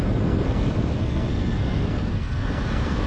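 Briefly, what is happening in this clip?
Heavy wind noise on the microphone over the engine and road noise of a moving vehicle.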